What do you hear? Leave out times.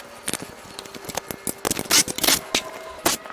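Scattered clicks, snaps and rattles of plastic connectors and clips as a cut wiring harness is unclipped and pulled off a Toyota 2GR-FE V6 engine.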